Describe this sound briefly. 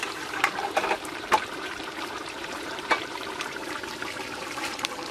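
Water sloshing and trickling, with scattered small clicks and clatter.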